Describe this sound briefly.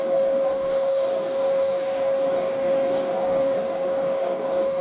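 Fast-flowing river rushing over rocks, under a steady ringing tone, the whole slowly fading.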